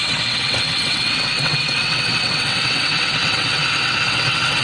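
Kenwood mini chopper's electric motor running flat out with a steady high-pitched whine as its blade blitzes garlic, onion, lemon juice and olive oil into a wet rub.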